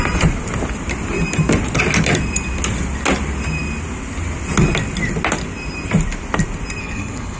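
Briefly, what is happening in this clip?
A padlock and a metal barrel-bolt latch being handled: irregular sharp metal clicks and clanks, some in quick clusters.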